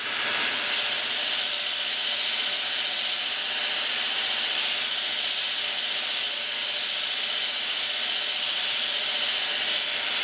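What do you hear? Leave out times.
Two sharp metal taps.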